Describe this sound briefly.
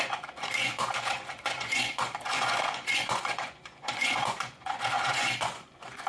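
3D-printed 9mm bullet feeder running.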